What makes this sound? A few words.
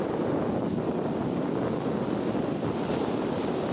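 ocean surf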